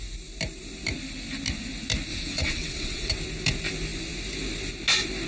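Sharp knocks of hand tools striking wood, about nine irregular blows with a pause near the middle, over a steady hiss and low hum, as in hammering and chopping while building wooden boats.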